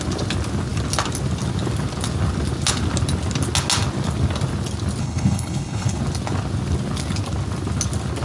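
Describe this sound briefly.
Wood fire crackling, with irregular sharp pops and snaps, a few louder than the rest, over a steady low bubbling of a lidded pot boiling on the fire.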